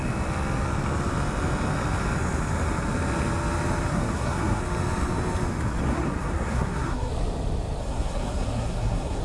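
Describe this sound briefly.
Motorbike riding at speed: constant wind rush on the microphone over the running engine.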